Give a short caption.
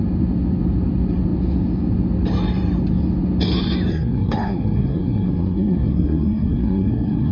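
Cabin noise inside an Airbus A320-214 in flight: the steady roar of its CFM56 engines and the airflow over the fuselage, with a constant low hum.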